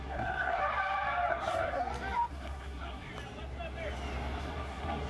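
Car tyres squealing on pavement for about two seconds as a car skids through a cone course, ending with a short loud sound, over a steady low rumble.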